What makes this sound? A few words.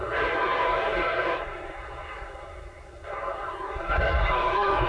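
train horn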